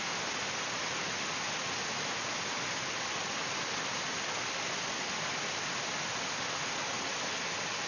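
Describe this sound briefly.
Steady, unbroken rush of water, an even hiss with no distinct drops or splashes.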